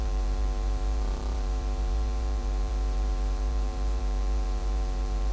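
Steady electrical mains hum with a ladder of higher overtones, unchanging throughout.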